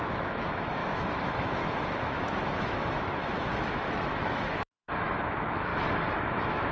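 Steady road, tyre and engine noise inside the cab of a 2014 Ford Econoline E-250 van driving at highway speed. A short dropout to silence comes about two-thirds of the way through.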